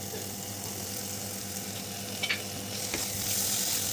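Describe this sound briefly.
Onion-tomato masala frying and sizzling in oil in a pan, stirred with a spatula that clicks and scrapes against the pan now and then.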